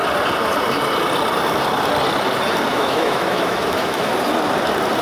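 Steady background hubbub of a crowded exhibition hall: indistinct voices blended into an even noise, with no single sound standing out.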